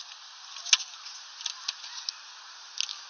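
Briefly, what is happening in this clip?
Irregular sharp clicks and taps of greenfinches pecking at seeds on a plastic feeder tray, coming in quick runs.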